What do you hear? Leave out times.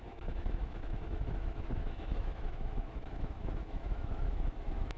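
A Royal Enfield Himalayan BS6's single-cylinder engine runs while the motorcycle is being ridden, heard from the handlebars with road noise.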